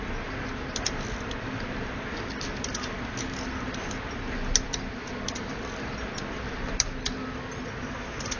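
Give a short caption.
Ratchet torque wrench tightening the main bearing cap bolts on a Honda B18 engine block, its pawl clicking in quick runs as the handle is swung back between pulls.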